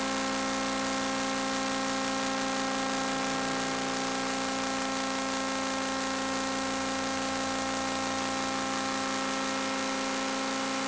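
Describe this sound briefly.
Steady electrical hum made of several fixed tones that do not change as the vehicle moves, typical of interference picked up by a vehicle-mounted camera recorder.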